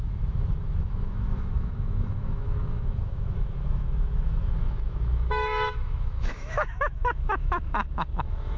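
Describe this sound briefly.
Steady low rumble of wind and engine from a scooter riding along the road.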